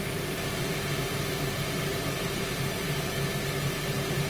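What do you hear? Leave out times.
Tower air fryer oven running, its fan giving a steady, even hum with a low drone underneath.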